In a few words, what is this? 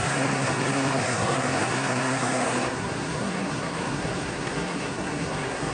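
engine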